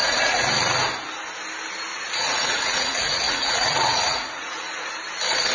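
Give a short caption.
Bosch 16 kg electric breaker on a Makinex trolley hammering with a tile-smasher head, lifting and cracking floor tiles off the screed. It runs in bursts.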